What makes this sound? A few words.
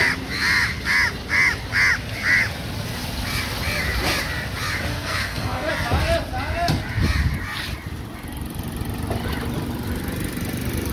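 bird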